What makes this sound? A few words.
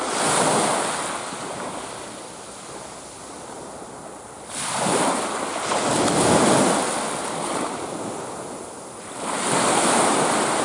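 waves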